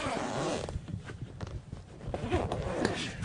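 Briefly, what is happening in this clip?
Zipper of a padded instrument gig bag being pulled open in several long drags.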